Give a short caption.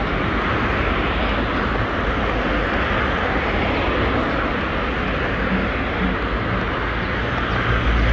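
City street ambience.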